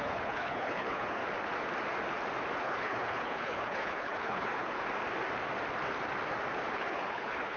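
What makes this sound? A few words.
applause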